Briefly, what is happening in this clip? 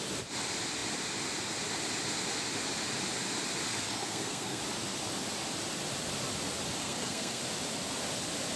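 Waterfall plunging into a rock pool: a loud, steady rush of falling water, its tone shifting slightly a few times.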